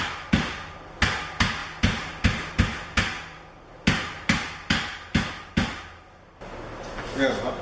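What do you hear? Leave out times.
Rubber mallet striking the steel beams of a boltless shelving rack to seat them in the slots of the uprights.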